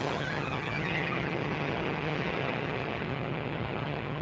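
Pacific Ocean surf breaking and washing up a beach: a steady rush of waves that slowly eases.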